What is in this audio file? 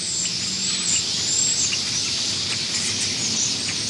Soundscapes > Urban
AMBUrbn Late Summer Evening Chorus Cicadas Birds Insects Pedestrians Chatting Passing Vehicles Downtown Kansas City Street River Market Usi Pro AB RambleRecordings 001
This is the sound of the street outside of my apartment in Downtown Kansas City, Missouri. This was recorded on a Friday evening, around 21:00h in late August. The original intention was to capture just the birds and cicadas, but being a busy Friday night, I also caught some pedestrian chatter and vehicle traffic. My mics are a pair of Uši Pros, mounted on a stereo bar in an AB configuration on a small tripod. The mics were placed in an open window facing a parking lot and street, with a busy pedestrian path nearby. The audio was lightly processed in Logic Pro, basically just to cut the lows and very slightly boost the mid-high frequencies where the birds and cicadas were making the most noise. The weather was in the low 20s celsius, fairly humid, and overcast.
ambience, birds, chatter, cicada, cricket, evening, field-recording, insect, nature, night, pedestrians, summer, traffic